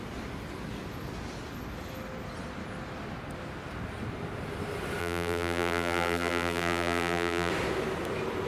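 Bombardier TRAXX class 186 electric locomotive running light past, its wheels on the rails and a steady whine growing louder as it nears, loudest about five and a half seconds in, over a constant low rumble.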